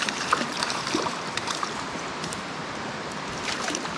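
Small mountain trout stream running over rocks: a steady rush of water with scattered gurgles and small splashes.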